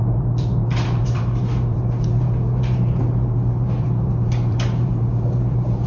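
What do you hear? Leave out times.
Classroom room tone: a steady low hum with scattered light clicks and knocks at irregular moments.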